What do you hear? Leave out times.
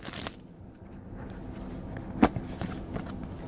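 Foil Pokémon trading card booster pack being torn open and crinkled.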